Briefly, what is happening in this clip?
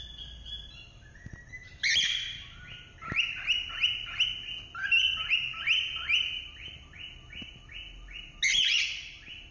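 Cockatiels singing and chattering.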